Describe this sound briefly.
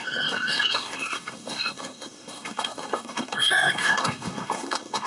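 Rustling and clicking of plastic bags, clothes and small items being handled and packed into an open hard-shell suitcase.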